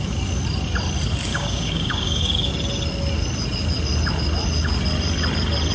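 Insects trilling at night: a steady high, pulsing trill that swells in short bursts a few times, with a few faint short chirps over a low steady hum.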